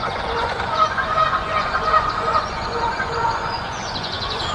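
Several birds singing and calling at once, with quick repeated high trills.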